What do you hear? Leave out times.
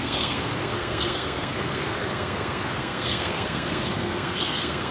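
Woodland ambience.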